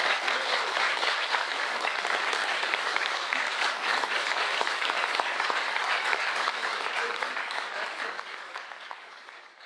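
Audience applauding steadily, a dense patter of many clapping hands, fading out near the end.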